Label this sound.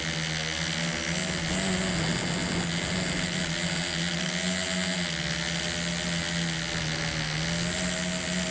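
quadcopter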